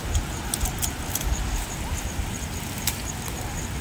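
Wind buffeting the microphone in uneven gusts, with light rustling and a few sharp clicks as plants are handled.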